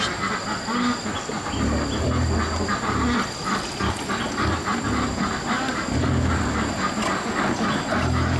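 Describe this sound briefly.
Puppies whimpering and yapping, with a steady high-pitched hum in the background.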